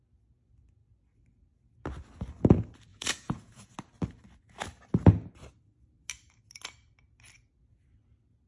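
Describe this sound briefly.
Clicks, scrapes and knocks of a hatchet and its black plastic sheath being handled, and the sheath being worked off the blade.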